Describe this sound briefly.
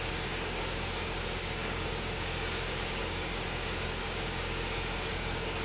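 Stick-welding arc crackling and hissing steadily on a steel pipe joint, over a steady low machine hum.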